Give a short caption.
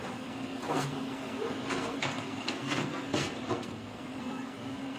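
JCB tracked excavator's diesel engine running steadily under load as it pushes and rolls boulders, with irregular knocks and clanks of the steel bucket against the rock.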